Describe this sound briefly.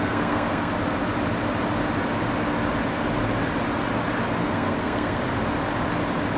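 Steady background hum of distant road traffic, an even, unchanging wash of noise with a low hum.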